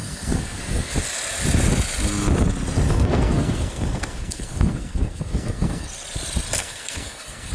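Wind buffeting the microphone in uneven gusts of low rumble, with a few sharp ticks in the second half.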